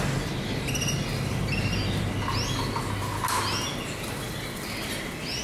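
Domestic canaries giving short, high chirping calls, scattered through, with a single sharp click about two-thirds of the way through.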